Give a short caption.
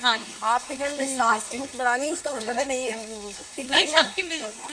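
A woman speaking into a microphone, with a steady sizzle of food frying in a pan underneath.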